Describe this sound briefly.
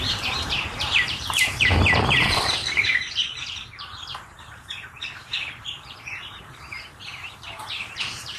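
Small birds chirping and calling on and off throughout, in short repeated notes.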